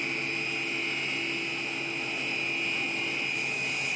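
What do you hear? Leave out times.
A 2400 mm stretch film machine running: a steady, loud machinery hum of its motors, gearboxes and blowers with a constant high whine on top.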